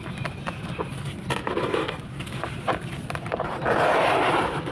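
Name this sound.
crumbling sand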